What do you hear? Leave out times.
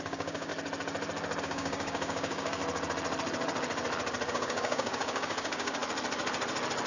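Small helicopter's rotor and engine: a fast, steady rotor beat over an engine hum.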